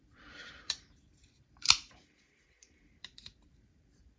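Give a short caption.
Mallery Designs Phorus folding knife worked by hand just after its pivot was retightened: a handful of sharp metallic clicks as the blade opens and closes.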